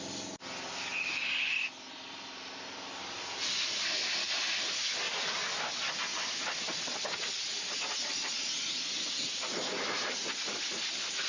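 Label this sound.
farm machinery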